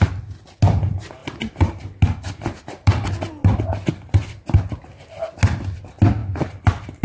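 A football being kicked and bouncing on stone paving during a rally: a run of sharp thuds at irregular intervals, about two a second.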